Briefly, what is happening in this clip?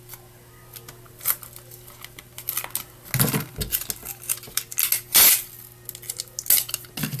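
Crinkling and rustling of a clear plastic bag of stuffing and a roll of tape being handled, in short separate bursts with a few sharp clicks.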